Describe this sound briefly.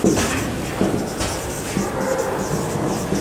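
Marker pen writing on a whiteboard: a run of short, faint strokes and small taps as the letters are written.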